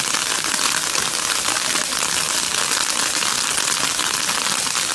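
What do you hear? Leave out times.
Steady outdoor ambience in a garden: an even hiss with fine crackling throughout, with no distinct events.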